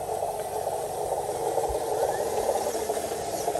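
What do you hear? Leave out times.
Radio-controlled model truck's drive running steadily as it crawls over rough ground.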